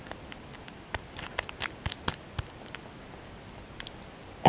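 Plastic Kit Kat wrapper handled close to the microphone: scattered small crinkles and clicks, busiest in the first half, with a brief louder sound near the end.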